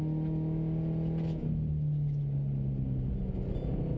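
Subaru rally car's flat-four engine heard from inside the cabin, held at steady revs at speed. About one and a half seconds in, the driver comes off the throttle and the note drops and turns rougher as the car slows.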